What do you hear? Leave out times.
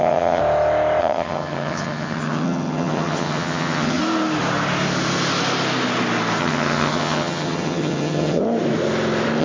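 Ford Falcon Pursuit 250 ute's V8 driven hard, its engine pitch climbing under acceleration and dropping at each gear change or lift, several times over.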